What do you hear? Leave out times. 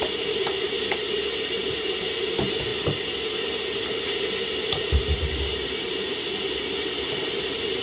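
A cooking spoon stirring a steaming pot of ogbono soup on a gas hob, with a few light clinks and two short runs of low knocks against the pot, over a steady hum.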